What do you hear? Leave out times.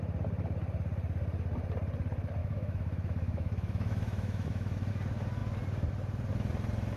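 Hymek-outline miniature railway locomotive's engine running steadily under power as the train travels, with a light clatter from the wheels on the track.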